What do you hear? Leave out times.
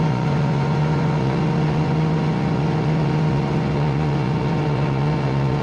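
Yamaha MT-09's inline three-cylinder engine running through an Akrapovic exhaust, holding a steady note at cruising speed.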